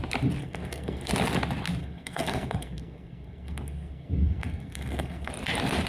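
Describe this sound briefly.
Foil-lined snack packet of potato rings crinkling and rustling as hands handle and shake it, in bursts with short pauses.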